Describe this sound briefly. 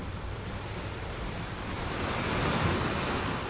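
Ocean surf.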